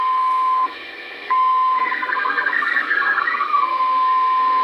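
MFSK digital-mode data signal from a shortwave receiver's speaker: a steady beep-like tone that cuts out briefly about a second in, then a run of rapidly hopping tones stepping up and down in pitch, then back to the single steady tone. The listener takes it for the Shortwave Radiogram's MFSK transmission, though he says his decoder is not on the right MFSK speed.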